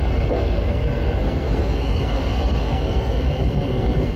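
Steady running rumble of a Thameslink electric train, heard from inside the carriage while it runs between stations. A faint knock comes about half a second in.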